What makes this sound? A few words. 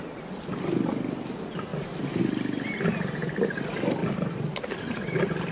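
lion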